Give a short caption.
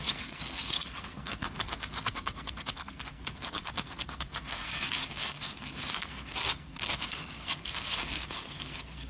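Narrow abrasive stick file rasping against a sculpted acrylic-gel nail tip in quick, short back-and-forth strokes, faint and scratchy. The strokes come in runs with brief pauses, working into the tight curves of the tail shape.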